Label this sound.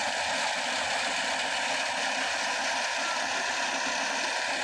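combine harvester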